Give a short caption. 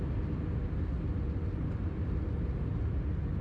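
Steady cabin noise of an Airbus A320-214 in flight: a deep, even rumble of rushing air and its CFM56 engines, heard inside the cabin.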